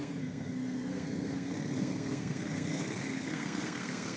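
ATV engine running steadily at high revs, a loud continuous drone.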